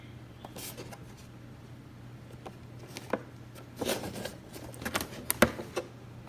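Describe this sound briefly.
A cardboard Funko Pop box with a plastic window handled and turned over in the hand: scattered light clicks.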